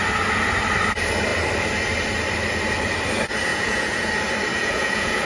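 Bissell portable carpet extractor running with its suction on, a steady motor whine over rushing air through the hand tool as it is pulled across a carpet floor mat. The sound dips briefly three times: about half a second in, midway and near the end.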